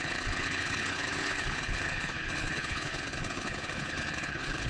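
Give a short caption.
Dirt bike engine running under load on a rough trail, its pitch rising and falling with the throttle.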